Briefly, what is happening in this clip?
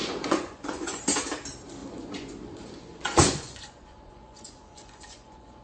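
Metal kitchen tongs and a fork clicking and scraping on a parchment-lined baking sheet while lifting cooked bacon strips off it, with a few sharp clacks.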